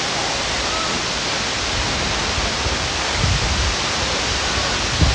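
Steady rushing hiss of Wli Waterfall, with low rumbling bumps on the microphone about three seconds in and near the end.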